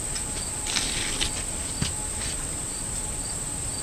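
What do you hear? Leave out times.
Steady high-pitched chorus of crickets.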